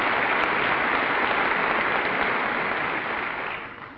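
Members of Congress applauding: an even clatter of many hands clapping that dies away near the end.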